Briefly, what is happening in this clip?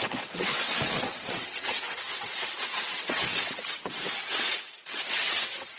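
Plastic bag wrapping crinkling and rustling, with cardboard and foam packing scraping and knocking, as a chainsaw is lifted out of its shipping box and unwrapped. The noise comes in irregular surges with many small sharp crackles.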